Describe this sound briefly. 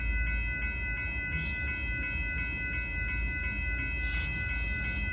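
Railroad grade-crossing warning bell ringing at an even rhythm over the low rumble of a nearby train.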